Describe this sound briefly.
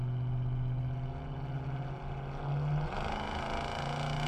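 Exhaust of a 2014 Toyota Tundra's 4.6-litre V8 through a stainless straight pipe that replaces the stock muffler.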